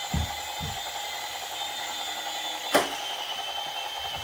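Toy remote-control helicopter's small electric motor and rotors whirring steadily, with a few low thumps near the start and a sharp knock about three seconds in as it comes down onto the wooden floor, rotors still spinning.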